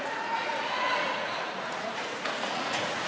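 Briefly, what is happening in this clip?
Ice hockey game sounds in an echoing rink: spectators talking and shouting, with sharp slaps and thuds of pucks, sticks and players against the boards.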